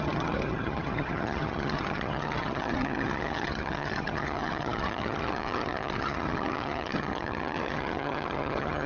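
Busy city street ambience: a steady wash of outdoor noise with scattered clicks and knocks.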